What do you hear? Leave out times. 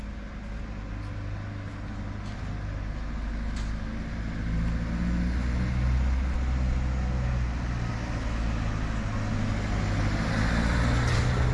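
A car's engine running at low speed, growing steadily louder as the car comes closer.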